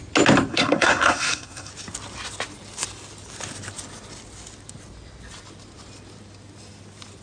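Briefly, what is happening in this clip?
Light metallic clicks and clatter of a feeler gauge and hand tools against the rocker arm and adjusting screw while setting valve clearance on a cold 250 cc ATV engine.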